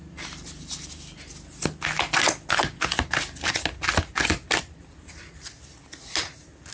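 A deck of tarot cards shuffled by hand: a quick run of crisp card flicks lasting about three seconds, then a single card snap, and a soft thump near the end as a card is laid on the table.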